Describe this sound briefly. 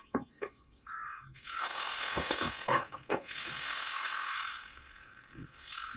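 Knocks and clinks of a non-stick appam pan and its lid being handled.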